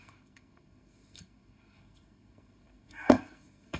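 A few faint clicks, then about three seconds in a bottle set down on the workbench with a solid knock, followed by a short sharp click near the end.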